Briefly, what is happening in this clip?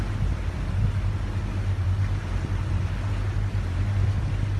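Boat engine running steadily with a low drone, over the rushing of water along the hull and wake.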